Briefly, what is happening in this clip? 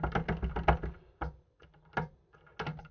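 Light clicks and taps from hands fitting the drive pinion onto the shaft of a scooter-truck starter motor held in a vise.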